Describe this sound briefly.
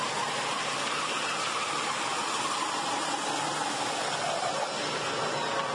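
Log-rounding lathe running steadily as its cutter head shaves bark and wood off a turning log.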